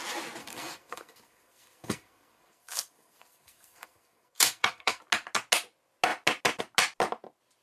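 Zippered carrying case being unzipped and opened by hand, a brief rustling hiss, followed by a few separate clicks and then two quick runs of sharp clicks and taps as its contents are handled.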